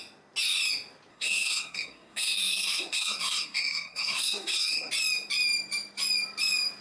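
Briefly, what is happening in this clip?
A rat squealing over and over as cats hunt it.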